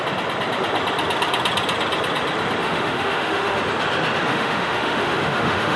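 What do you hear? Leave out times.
Eastern spot-billed duck dabbling, its bill working rapidly at the water surface as it feeds: a steady run of rapid fine clicks over the rush of river water.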